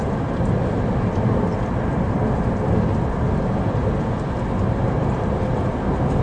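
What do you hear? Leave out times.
Continuous white-noise track.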